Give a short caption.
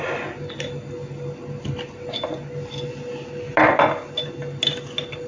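A steel spoon clinking and scraping against dishes as salt is scooped and sprinkled into the pot: a string of sharp metallic clinks at irregular intervals.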